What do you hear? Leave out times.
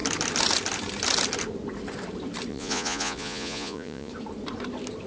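Snow crunching and rustling under a snow leopard cub as it rolls over onto its back and wriggles in it.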